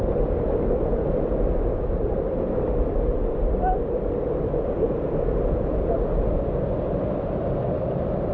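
Steady rushing of a shallow, fast-flowing rocky river.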